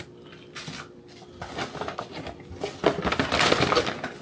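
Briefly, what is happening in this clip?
Paper takeout bag rustling and crinkling in irregular bursts as food containers are pulled out of it.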